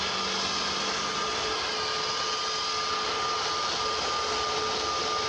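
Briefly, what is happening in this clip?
Airbus A321neo's twin turbofan engines at taxi power as the jet rolls close past.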